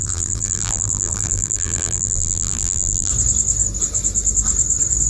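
A cricket chirping in a steady, fast, high-pitched pulsing trill over a low hum, with a few faint taps of a knife cutting a peeled bottle gourd on a steel plate.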